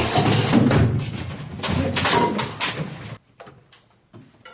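Police tactical team forcing entry through an apartment door: a loud, noisy din of banging and clatter that cuts off sharply about three seconds in, followed by a few quieter knocks.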